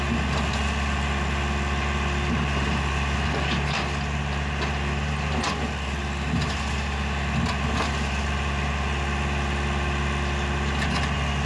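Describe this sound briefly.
Crawler excavator's diesel engine running steadily while it digs and loads broken rock.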